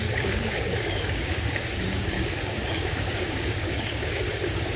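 Open-air rice-field ambience: wind rumbling on the microphone under a steady high-pitched whine, with a few faint short tones low in the background.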